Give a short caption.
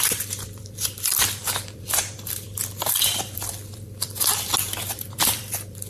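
Hands squeezing and kneading soft clay.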